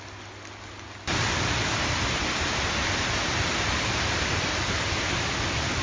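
Steady rush of the River Clyde pouring over white water, starting abruptly about a second in after a quieter stretch.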